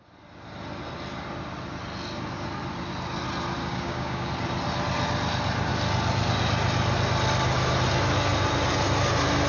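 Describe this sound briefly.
Diesel locomotives of a Norfolk Southern freight train working hard up a grade.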